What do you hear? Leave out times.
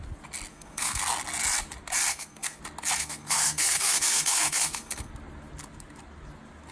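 Hard plastic toy parts being handled and fitted together: quick clicks and rattles.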